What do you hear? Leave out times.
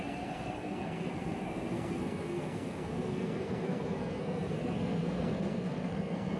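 Tokyo Metro Hanzomon Line train pulling out of the station, its motors whining upward in pitch as it gathers speed over steady wheel-on-rail running noise.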